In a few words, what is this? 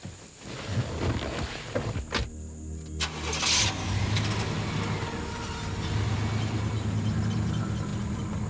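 car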